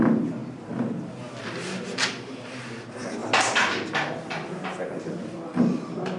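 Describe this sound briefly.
Wooden carrom coins and striker clacking and knocking against each other and the carrom board in several sharp, separate knocks, with voices talking nearby.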